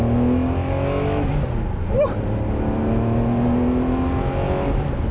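Ferrari 599's naturally aspirated V12, running on MoTeC standalone ECUs, pulling under way, heard from inside the cabin. The engine note climbs steadily, drops back about one and a half seconds in, climbs again, and falls back near the end.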